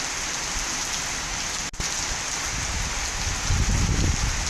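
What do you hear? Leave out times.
Heavy rain pouring steadily onto a flooded concrete yard and corrugated roofs, a constant hiss of water.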